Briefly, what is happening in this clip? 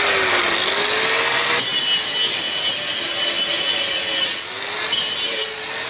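Handheld power tool with a spinning abrasive disc grinding across a sheet-metal plate to clean its surface.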